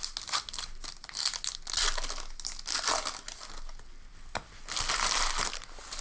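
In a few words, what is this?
card pack wrapper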